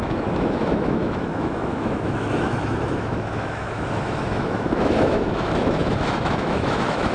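Strong headwind buffeting the microphone of a camera on a moving bicycle: a loud, steady, low rumble of wind noise.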